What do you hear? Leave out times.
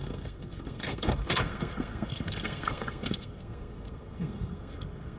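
Small clicks and rattles.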